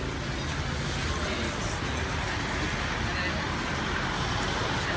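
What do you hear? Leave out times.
Street traffic noise: a steady low engine rumble from vehicles on the road, with indistinct voices nearby.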